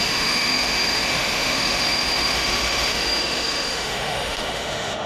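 Table saw cutting a rabbet in a small wooden piece. The blade gives a steady high whine over a rushing hiss, and part of the cutting tone stops about three seconds in. Near the end there is a sharp click, after which the whine starts to fall.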